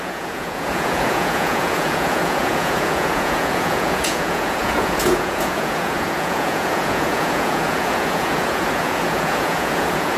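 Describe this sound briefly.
Heavy rain falling steadily, a dense, even hiss.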